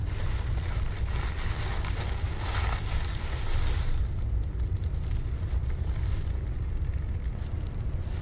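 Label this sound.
plastic bag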